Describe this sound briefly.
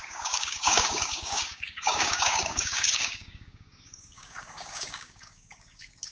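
Shallow muddy water splashing and sloshing in irregular bursts as hands and feet churn through it while groping for fish, with quieter pauses between the bursts.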